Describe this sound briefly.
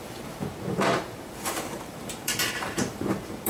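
Metal panels of a SteakAger cabinet clicking and knocking as a panel is pressed and snapped into its grooves by hand: about a dozen irregular sharp clicks.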